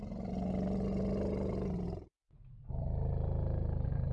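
African elephant roaring twice: one call of about two seconds, a brief break, then a longer call that swells in and carries on.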